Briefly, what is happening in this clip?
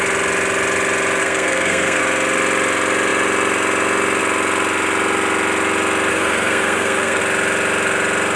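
Handheld electric heat gun running continuously, its fan motor giving a steady, unchanging hum as it blows hot air.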